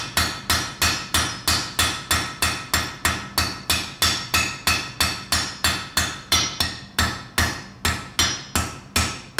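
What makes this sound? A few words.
hammer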